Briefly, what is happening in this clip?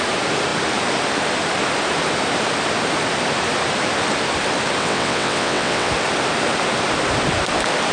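Steady, even rushing hiss of background noise.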